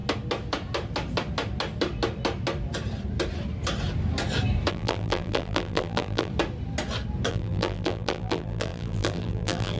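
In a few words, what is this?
spatula on griddle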